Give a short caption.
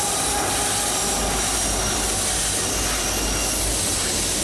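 Norfolk Southern freight train passing close by.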